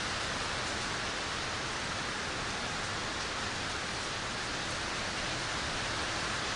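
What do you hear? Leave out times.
Steady rain falling, a dense, even hiss that holds at the same level throughout, with no single drops or thunder standing out.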